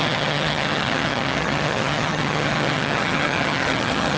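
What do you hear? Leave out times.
Airbus A350's Rolls-Royce Trent XWB turbofan engines running steadily at taxi power as the airliner taxis past.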